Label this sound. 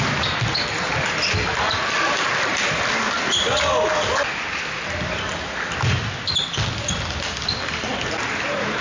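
table tennis ball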